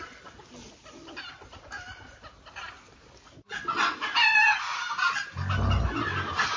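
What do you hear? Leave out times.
Chickens clucking and calling.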